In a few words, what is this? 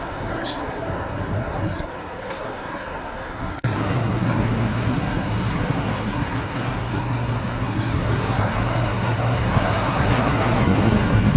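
diesel locomotive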